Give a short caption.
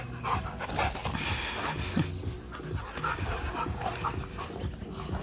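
Dogs panting hard as they chase and wrestle, with scuffling and irregular knocks and thumps throughout.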